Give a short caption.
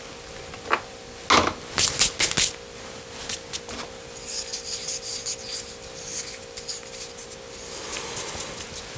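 Small objects set down on a workbench cutting mat.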